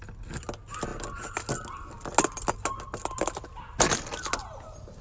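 Black metal doorknob and latch rattling and clicking over and over as a hand turns it and opens the door. Faint high whining from hungry puppies behind it.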